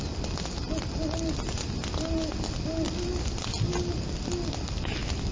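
An owl hooting, a series of short low hoots over about four seconds, over a crackling fire.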